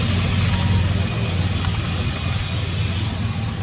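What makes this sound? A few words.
engine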